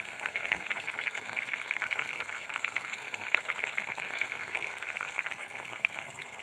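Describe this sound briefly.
Thin small-fish curry boiling hard in an open metal pot: a steady bubbling hiss full of fine crackles and pops.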